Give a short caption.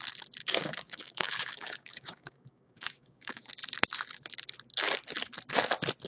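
Foil wrappers of Bowman Chrome baseball card packs being torn open and crinkled by hand.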